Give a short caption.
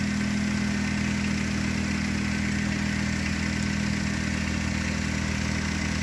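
Nissan QG18DE 1.8-litre inline-four petrol engine idling steadily, with no change in speed.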